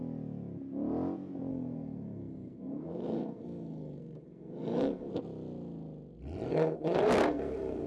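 A 2015–2017 Mustang GT's 5.0 L V8 revved in short throttle blips through three cat-back exhausts in turn: a Magnaflow Street, then an MBRP Street with H-pipe, then a Corsa Xtreme. The revs rise and fall in a series of blips, and the Corsa Xtreme's blips near the end are the loudest.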